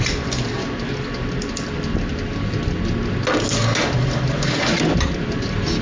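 A metal baking tray is pushed onto the wire rack of a countertop electric oven. There are a few light clicks, then two sharp metal clanks about three and a half and five seconds in, the second one the louder.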